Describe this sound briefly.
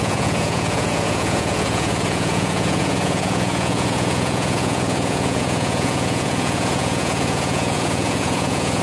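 Bandsaw mill running steadily with a constant engine-like hum.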